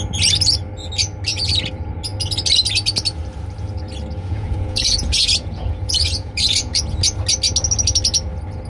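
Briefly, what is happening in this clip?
A large flock of lovebirds (Agapornis) chirping and chattering, sharp high calls coming in dense bursts with short lulls between them. A steady low hum runs underneath.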